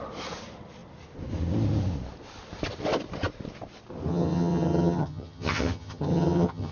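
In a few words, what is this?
man grunting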